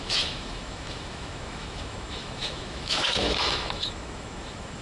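A beagle getting down off a folding camp cot: a short cluster of knocks and rustling from the cot frame and the dog's paws about three seconds in, after a brief rustle near the start.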